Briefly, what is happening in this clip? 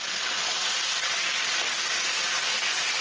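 Marinated chicken thigh pieces sizzling in hot oil in a wok on high heat, a steady hiss as the pieces are turned over with a spatula.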